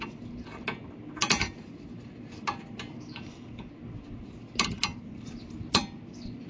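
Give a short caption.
Light, irregular metallic clicks and clinks as rear brake pads with metal shims are worked and seated into the caliper mounting bracket.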